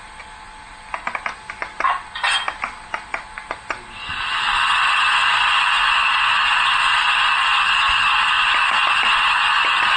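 Sound-decoder steam effects from a model BR 44 steam locomotive standing still, played through the ESU LokSound 5 micro decoder's small speaker: a few scattered clicks, then about four seconds in a steady hiss of steam with a tone in it that holds for about six seconds and cuts off suddenly near the end.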